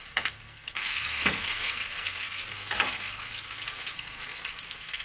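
Eggs frying on a flat griddle pan, a steady sizzle that grows louder about a second in, with a few light taps.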